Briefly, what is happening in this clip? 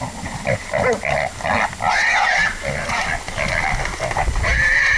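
Young feral hog (a gilt) squealing as the catch dogs get hold of it.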